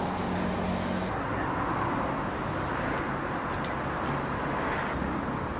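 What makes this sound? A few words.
car engine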